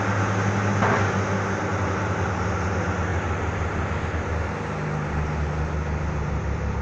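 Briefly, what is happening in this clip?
Heavy diesel engines of Caterpillar wheel loaders running under load while they tow a loaded log truck.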